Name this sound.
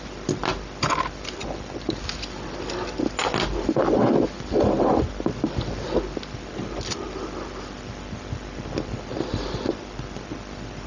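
watch handling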